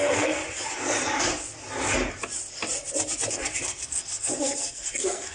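A soapy green microfiber cloth is rubbed back and forth over the ribbed grill plate of a sandwich maker, making a scratchy rubbing that comes in uneven strokes.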